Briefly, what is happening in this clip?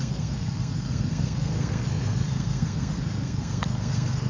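Forest ambience: a steady high-pitched insect drone over a low rumble.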